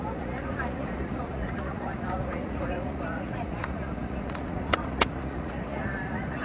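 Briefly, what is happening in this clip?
Steady cabin noise of an Airbus A321 airliner descending on approach: a constant rumble of engines and airflow, with voices in the cabin.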